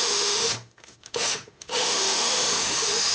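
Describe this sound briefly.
Cordless drill with a twist bit drilling screw holes: a short run.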